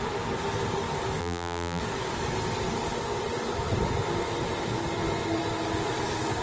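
Stuttgart S-Bahn electric multiple unit running past the platform: a steady rumble of wheels on rail, with the electric drive's whine held as a few steady tones.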